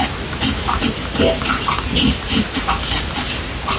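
Watercolor pencil scratching faintly on paper in a series of short upward strokes, roughly two or three a second.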